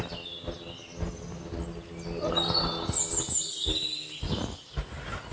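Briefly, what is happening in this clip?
Several birds chirping and calling, with short repeated notes and quick whistled sweeps, and a few sharp clicks or rustles between them.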